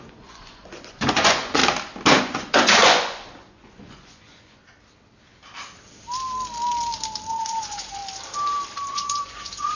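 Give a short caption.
A man whistling a wandering tune over the steady hiss of a running shower.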